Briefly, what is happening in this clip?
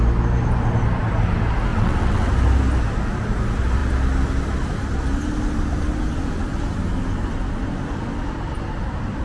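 Road traffic at a signalled intersection: car and truck engines running and pulling away, their pitch rising, over a steady hiss of tyres.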